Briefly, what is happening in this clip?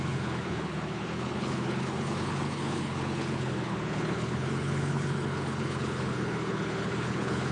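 Lamborghini Gallardo's V10 engine running at a crawl.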